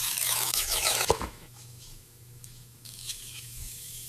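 Paper seal tab being torn off an iPhone box: a rough tearing sound for about a second and a half with a small click at the end, then near silence with faint handling of the box.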